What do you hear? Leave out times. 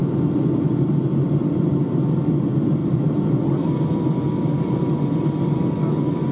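Steady cabin noise of a Boeing 757-200 airliner descending on approach to land: a low, even rumble of jet engines and airflow.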